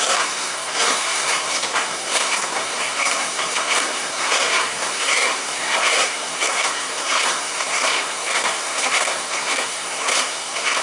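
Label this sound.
wood carving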